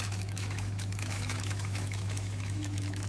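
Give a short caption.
Newspaper food wrapping being unfolded and handled, crinkling and rustling with many small crackles, over a steady low hum.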